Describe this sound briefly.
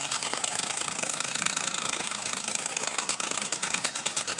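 Top Fuel dragster's supercharged, nitromethane-burning V8 idling with a rough, rapid, steady exhaust beat.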